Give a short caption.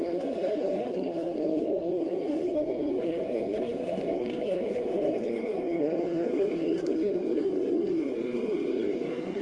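Traxxas TRX-4 Defender RC crawler's electric motor and gearbox whining as it crawls over roots and rocks.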